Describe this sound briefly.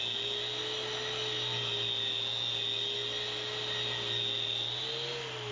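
Handheld electric power tool working on steel rebar in two runs.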